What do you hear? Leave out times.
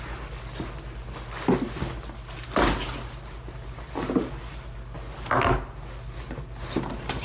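Things being taken out of a bag and set down on hard surfaces: scattered knocks, clunks and light rattles, about a dozen over the stretch, over a steady low hum.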